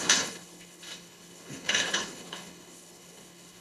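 Short metal clunks and scraping as a Snapper rear-engine riding mower is turned around on the workbench: a clatter at the start and another brief one about two seconds in.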